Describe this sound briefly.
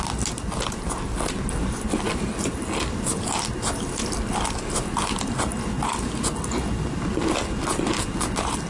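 Biting and chewing a Nerds Rope: the tiny hard Nerds candies on the gummy rope crunch in many short, sharp crackles and clicks throughout.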